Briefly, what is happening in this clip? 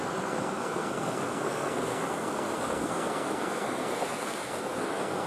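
Steady sound of ocean surf breaking and washing up onto a sandy beach.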